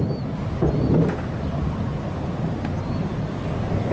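Small urethane wheels of a RipStick caster board rolling across a half-pipe ramp, a steady low rumble, with a couple of knocks about a second in as the board moves over the surface.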